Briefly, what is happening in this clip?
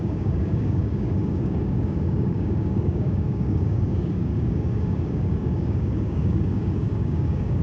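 Steady cabin rumble of a Boeing 787-9 airliner on descent: engine and airflow noise heard inside the cabin from a window seat over the wing, even and unbroken, heaviest in the low range.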